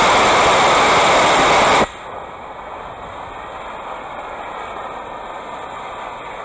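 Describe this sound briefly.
Estes E12-6 black-powder model rocket motor firing on a static test stand.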